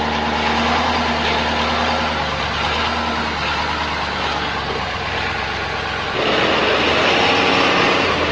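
Ford Super Duty pickup's engine running steadily at low speed while towing a portable sawmill. About six and a half seconds in, a louder rushing noise joins for about two seconds.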